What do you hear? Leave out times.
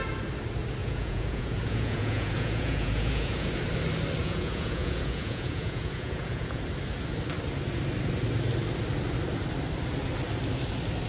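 Steady street traffic with vehicle engines running.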